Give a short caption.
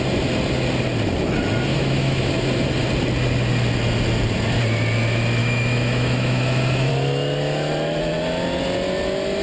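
Sport motorcycle's engine running at a steady cruise under heavy wind rush on the bike-mounted camera's microphone.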